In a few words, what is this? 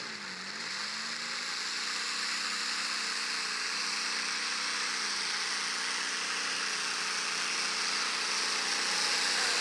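tractor engine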